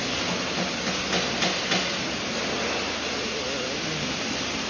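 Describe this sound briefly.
Steady industrial noise of a production-line factory floor with machinery running.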